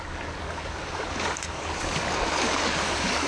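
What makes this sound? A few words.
sea waves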